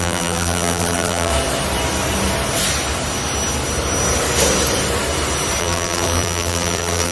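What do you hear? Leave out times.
Vibratory stress relief exciter, an electric motor clamped to a welded steel frame, running steadily at about 4,270 rpm and shaking the frame to relieve its welding stresses.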